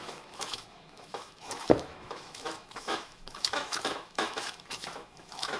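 Hands kneading soft, enriched paska dough with freshly added oil in a bowl: irregular sticky squelches and slaps, a few a second, with one louder knock against the bowl about one and a half seconds in.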